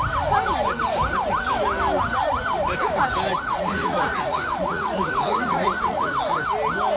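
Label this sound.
siren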